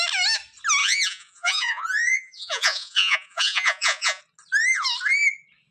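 Rose-ringed parakeet calling: a run of high, squeaky chirps and whistles that sweep up and down in pitch, in quick bursts with short gaps between them.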